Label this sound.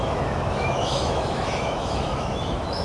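rumble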